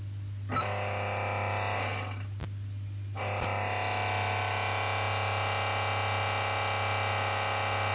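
Philips VG-8235's internal 360 KB floppy disk drive spinning up on boot: a click about half a second in, then a steady whir that stops briefly and starts again with another click. The drive runs without reading the disk, a failure that is nearly always a broken drive belt.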